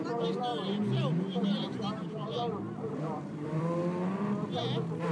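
Several racing cars' engines revving hard at once, their notes repeatedly rising and falling.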